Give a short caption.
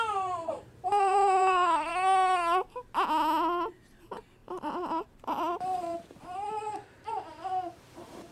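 Newborn baby crying: a string of wailing cries, each rising and falling in pitch, with short catches of breath between them.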